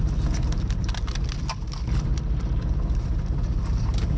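Boat engine running steadily underneath, with irregular clicking and crackling as a pile of shells, starfish and seabed debris from the trawl net is rummaged through by hand on the deck.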